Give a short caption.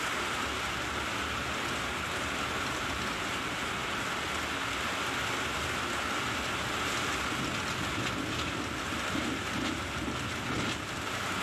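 Heavy tropical rain beating steadily on a moving car, heard from inside the cabin, with a low rumble of engine and tyres on the wet road underneath.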